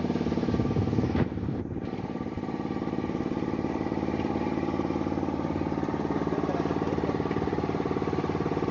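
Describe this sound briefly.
A small engine running steadily at an even speed.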